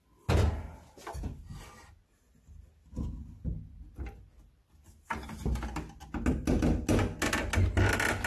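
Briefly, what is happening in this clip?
Irregular wooden knocks and thuds as a new wooden rocker is worked onto the glued leg pegs of a rocking chair, with handling noise between the strikes.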